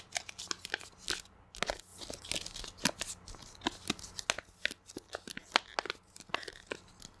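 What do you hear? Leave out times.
A paper-and-plastic packet of Japanese cooling gel sheets being crinkled and torn open by hands with long acrylic nails: a dense, irregular run of sharp crackles, rustles and clicks.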